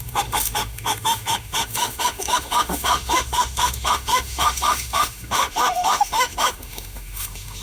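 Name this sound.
chicken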